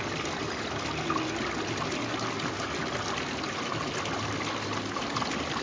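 Creek water running steadily where it spills under a log crossing, an even rushing trickle.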